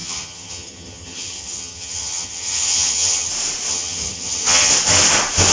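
Plastic wrapping on a LOL Surprise toy ball rustling and crinkling as it is peeled off by hand, with three louder crinkles about four and a half seconds in.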